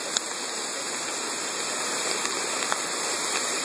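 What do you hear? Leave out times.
Boulder Creek in flood: a torrent of whitewater rushing in a steady, dense noise that grows steadily louder.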